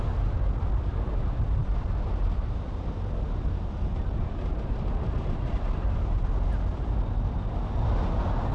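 A moving car's steady road and engine rumble, growing louder for a moment about seven and a half seconds in.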